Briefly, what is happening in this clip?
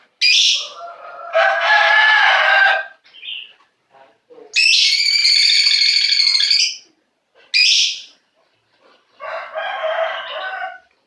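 A pair of lovebirds calling.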